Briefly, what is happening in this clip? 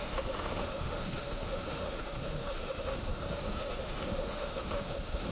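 Dog sled moving at speed: runners hissing and scraping over packed snow, with wind rushing over the helmet-mounted camera. A steady drone with a faint squeal runs under the hiss.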